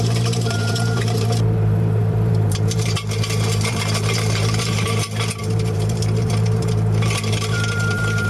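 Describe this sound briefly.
Mini skid steer's engine running steadily while its hydraulic power rake attachment tills soil.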